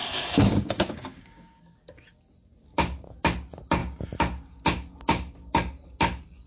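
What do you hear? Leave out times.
A gas torch blows steadily while heating silver bars.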